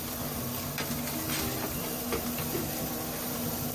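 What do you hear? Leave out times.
Pork skewers sizzling on a hot gas grill, with metal tongs clicking sharply against the grate and a metal sheet pan a few times as the skewers are lifted off.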